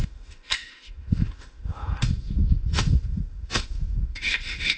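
Hand tool hacking at cactus and thorny brush: a few sharp, separate chops, then a quicker run of rasping strokes near the end.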